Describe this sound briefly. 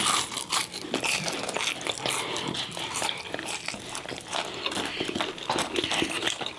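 Two people chewing and crunching french fries and apple slices, a steady run of small wet clicks and crisp crunches.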